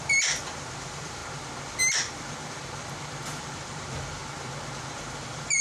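Alexandrine parakeet giving three short, shrill screeches: one just after the start, one about two seconds in and one near the end.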